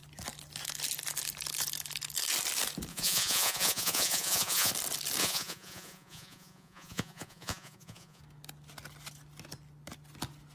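Wrapper of a 1994 Topps baseball card pack being torn open and crinkled, a dense crackling for about five seconds. After that come soft, scattered clicks of the cards being handled.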